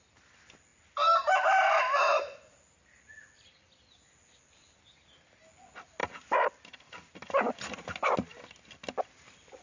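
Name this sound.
rooster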